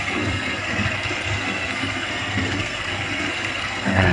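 Three electric misting pumps running together: a steady hum with an even hiss over it.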